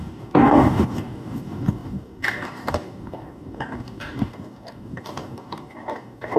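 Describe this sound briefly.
Metal screw lids being twisted down onto hot glass canning jars: scattered clinks and light scraping of metal on glass.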